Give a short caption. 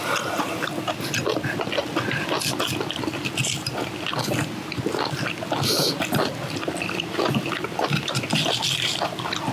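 Several people eating close to the microphone: wet chewing and lip-smacking on kimchi and rice, with frequent small clicks of chopsticks and spoons against metal bowls.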